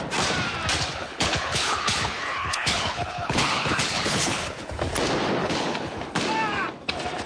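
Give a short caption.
Flintlock muskets and pistols firing in ragged, irregular volleys, many shots close together, over men shouting and yelling.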